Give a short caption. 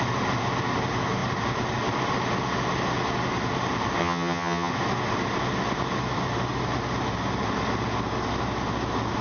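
Ag Cat agricultural biplane's engine running steadily at constant power, a loud, even drone that does not change.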